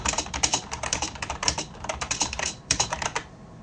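Typing on a computer keyboard: a fast run of key clicks with a brief pause, stopping about three and a half seconds in.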